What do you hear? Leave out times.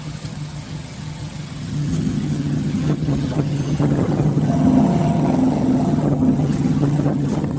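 Air horn of an approaching CSX diesel freight locomotive sounding, a chord of several steady tones.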